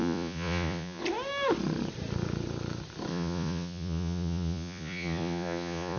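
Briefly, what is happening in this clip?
Tortoiseshell cat purring in a slow rhythm of breaths.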